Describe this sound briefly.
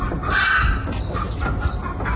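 Small birds chirping over and over.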